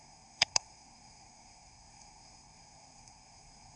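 Two quick, sharp clicks of a computer mouse button close together, like a double-click, about half a second in. Almost nothing else is heard apart from a couple of very faint ticks.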